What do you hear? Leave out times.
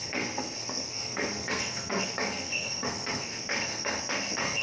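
Chalk writing on a blackboard.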